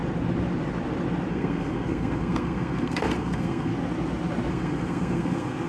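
Steady low room hum, with one brief sharp click about halfway through as the plastic blister pack of a toy car is handled.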